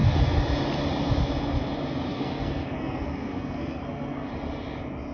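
A steady engine drone with a held low hum, slowly fading away.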